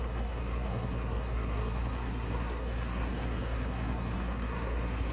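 Seed-cleaning machinery running steadily while cleaning oats: a constant heavy hum with a fast, even mechanical rattle.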